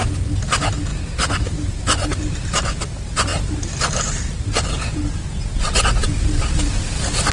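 Cleaver chopping raw pork on a round wooden chopping board: a steady run of short knocks, about one every half second, as each stroke cuts through the meat into the wood.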